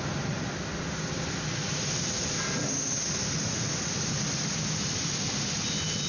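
1325 CNC wood router machine running: a steady rushing machine noise with no clear pitch, getting a little louder about two seconds in.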